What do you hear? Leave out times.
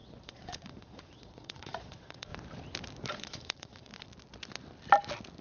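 Wood fire crackling, with irregular sharp pops and snaps.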